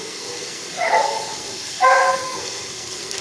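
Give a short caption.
A dog barking in a shelter kennel.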